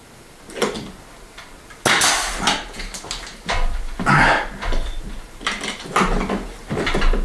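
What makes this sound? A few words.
nail gun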